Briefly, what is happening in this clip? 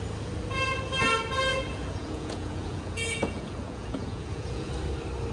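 Street traffic rumbling, with vehicle horns tooting.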